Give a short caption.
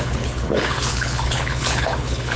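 Close-miked hand-eating sounds: wet chewing and lip smacking on saucy chicken, with small clicks as fingers tear meat and pick at rice, over a steady low hum.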